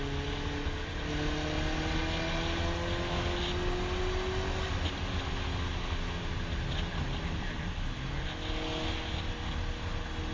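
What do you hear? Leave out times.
Honda CB650's inline-four engine pulling the motorcycle at highway speed.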